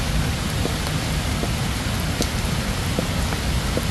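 Steady rain, an even hiss with distinct single drops ticking through it every second or so.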